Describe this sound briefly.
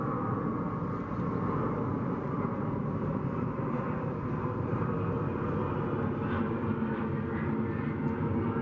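A loud, steady engine drone whose pitch slowly drifts up and down.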